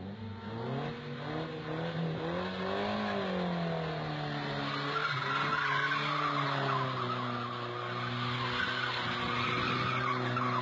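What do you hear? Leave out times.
Old Toyota sedan doing donuts.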